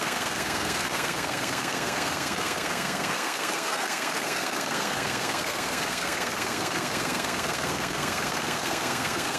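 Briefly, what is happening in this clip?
Marine MV-22 Osprey tiltrotor aircraft running on a ship's flight deck: a steady, loud turbine-and-rotor noise.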